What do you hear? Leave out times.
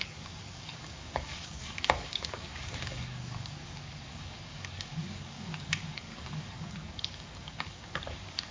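Hot oil sizzling in a kadai as a tempering of dried red chillies, garlic, chana dal, urad dal, mustard and cumin seeds fries and is stirred with a spatula, with scattered sharp pops and crackles through the steady hiss.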